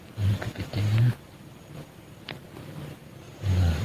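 Short low-pitched vocal sounds: two in the first second and a half and another starting just before the end, with a single sharp click about two and a half seconds in.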